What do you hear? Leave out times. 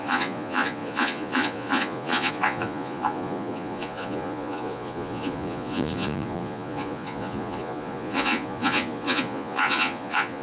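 Chinese cleaver slicing raw beef on a wooden cutting board.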